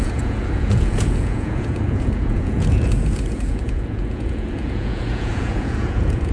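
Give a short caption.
Car driving through town streets, heard from inside the cabin: a steady engine and road rumble.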